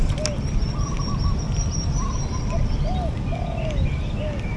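Birds calling outdoors: a series of short arching calls, with wavering higher notes and a thin high steady whistle for about two seconds in the first half. A steady low rumble lies underneath.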